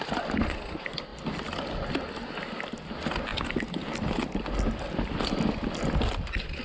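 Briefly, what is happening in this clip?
Mountain bike rolling down rocky, rooty singletrack: tyres on dirt and rock, with scattered knocks and rattles from the bike as it hits roots and rocks.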